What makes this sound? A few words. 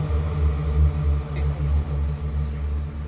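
cricket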